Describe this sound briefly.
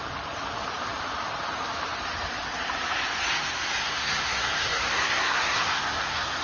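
Steady rain falling: a constant hiss with a few low knocks of drops.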